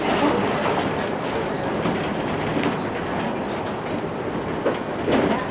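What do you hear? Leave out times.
Interior ride noise of an articulated Mercedes-Benz Citaro G C2 NGT natural-gas bus under way: steady road and engine rumble with interior rattles and clatter.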